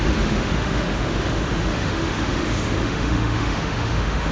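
Steady city street traffic: a continuous low rumble of vehicle engines with road noise.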